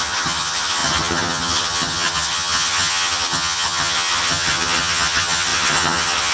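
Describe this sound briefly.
Firework fountain spraying sparks on the road.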